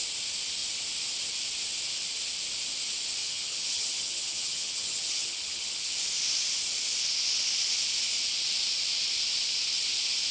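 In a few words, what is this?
cicada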